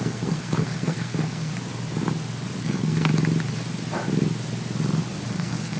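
Siamese cat purring faintly and steadily, with a few soft clicks.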